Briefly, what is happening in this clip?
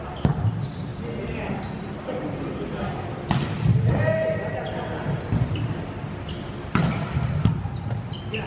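A volleyball being played in a rally: repeated sharp slaps of hands and forearms on the ball and the ball hitting the wooden court, with players calling out, all echoing in a large sports hall.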